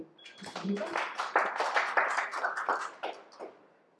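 Small audience applauding, a dense patter of many hand claps that swells about half a second in and fades out before the end.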